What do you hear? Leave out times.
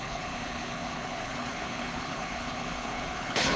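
Puffed rice cake machine running its automatic cycle.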